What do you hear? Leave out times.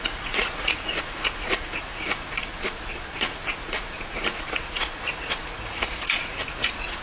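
Chewing a whole raw green chili pepper close to the microphone: scattered crisp crunches and wet mouth clicks.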